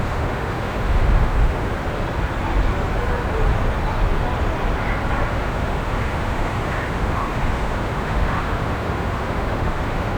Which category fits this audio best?
Soundscapes > Urban